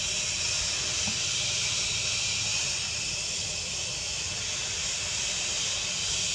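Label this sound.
insects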